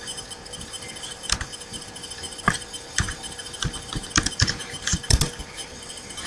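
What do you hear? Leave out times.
Scattered clicks of a computer keyboard and mouse, about eight in all.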